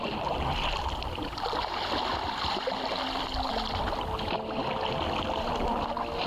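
Kayak paddling: the paddle blades dipping and splashing on alternate sides, with water trickling and lapping along the hull.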